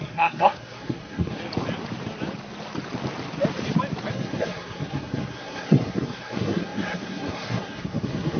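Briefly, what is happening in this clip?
Wind buffeting the microphone aboard a small sailboat under way, in uneven gusts, with water washing along the hull underneath.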